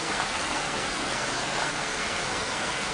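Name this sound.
rain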